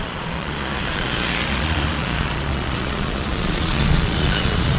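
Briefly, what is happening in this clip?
Road traffic: a steady low rumble of passing vehicles.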